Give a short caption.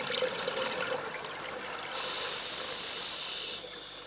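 Scuba diver breathing underwater through a regulator.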